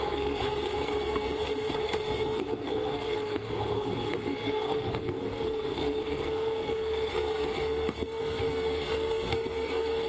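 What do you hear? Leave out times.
Shweeb pedal-powered monorail pod running fast along its overhead rail, heard from inside the pod: a loud, steady rolling rumble with a whine that slowly rises in pitch as the pod gathers speed.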